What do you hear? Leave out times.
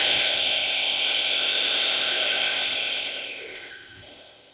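Electric blower motor of a KACNON VC43 handheld vacuum/air duster running steadily in blower mode, blowing up a small water balloon on its nozzle.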